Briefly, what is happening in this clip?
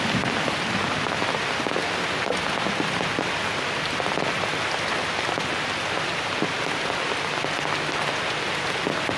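Light rain falling: a steady hiss with frequent sharp, irregular taps of individual drops.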